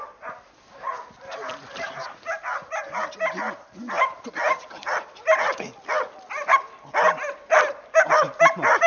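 Hunting hounds baying in full chase on a wild boar, their cries coming thicker and louder as they close in.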